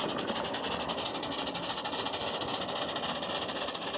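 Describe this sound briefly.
A 16 mm scale live-steam garden railway train running, heard close up from on board: a steady hissing, rushing noise with no clear beat.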